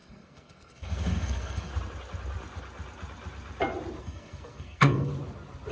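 Motorcycle engine idling steadily, beginning about half a second in. Over it, a knock and then a loud metallic bang of a steel sheet-metal gate being handled.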